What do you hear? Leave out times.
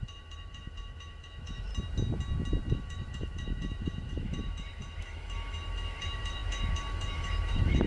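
Grade-crossing warning bell ringing steadily, with irregular low rumbles underneath.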